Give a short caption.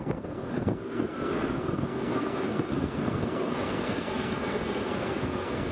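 Baltimore Metro Subway train of Budd Universal Transit Vehicle cars arriving at an underground platform.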